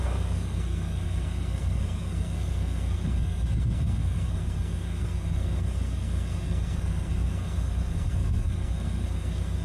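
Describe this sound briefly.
Cat 314E excavator's diesel engine running steadily at low speed.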